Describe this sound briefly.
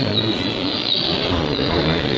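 Many caged zebra finches calling together: short overlapping chirps.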